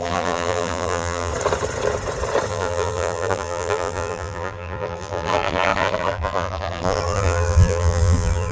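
Electric 3D-printed RC streamliner car running on asphalt: motor whine and tyre noise over wind rumble on the microphone, across several short cuts, with a pitch rising near the end as the motor speeds up.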